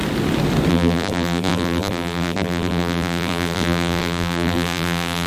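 Steady rain with a low rumble underneath and scattered sharp taps.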